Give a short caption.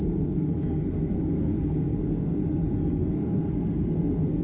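Steady cabin drone of a Boeing 757-200 in climb: turbofan engine noise and rushing airflow heard from a window seat, with a low, even hum running through it.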